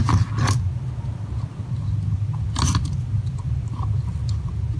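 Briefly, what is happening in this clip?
Small plastic kit parts and wires being handled and fitted together: scattered light clicks and a short rustle of plastic pieces.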